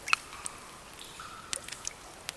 Rakov Skocjan, Słowenia - Cave
Sounds inside cave/Vajkard/International Workshop of Art and Design/Zoom h4n